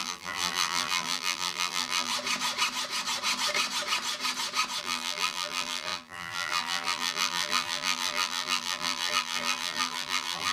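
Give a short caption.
Hacksaw blade cutting through a metal toilet closet bolt above its nut.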